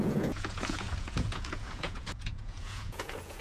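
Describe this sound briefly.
Knocks, clunks and rustling from movement at a camper van's open side door, over a low steady rumble.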